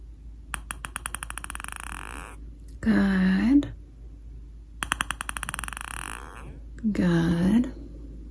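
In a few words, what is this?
test sounds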